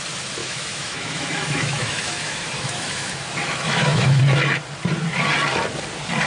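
Lemon juice and curd poured into hot oily onion-tomato masala in a large metal cooking pot, setting off a steady loud sizzle. From about three and a half seconds in, a long metal ladle stirs the pot, and the sizzle turns uneven with scrapes and knocks against the pot.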